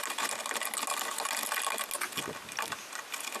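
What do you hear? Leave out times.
Small metallic clicks, clinks and scrapes of hand tools working electrical cable at a plastic electrical box, with a couple of duller knocks.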